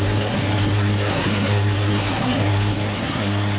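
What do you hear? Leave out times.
Motorboat engine running steadily at speed, a low drone with a slight regular pulse, over the rush of the wake and wind buffeting the microphone.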